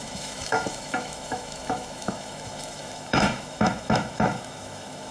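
Chopped onions, softened to translucent, sizzling gently in sunflower oil in a frying pan while a wooden spoon stirs them with soft scraping ticks. A little past halfway come four sharp knocks in quick succession.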